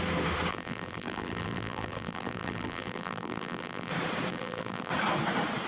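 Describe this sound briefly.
Komatsu PC210-10 excavator's diesel engine running under load, with rock knocking and scraping against the bucket.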